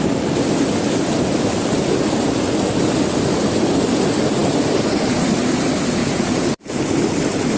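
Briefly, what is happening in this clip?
Small forest waterfall pouring over rocks and a fallen log into a pool.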